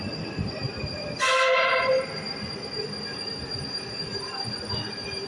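Moskva-2020 metro train pulling into the station, with a low running rumble and a steady high whine, and one short horn blast about a second in.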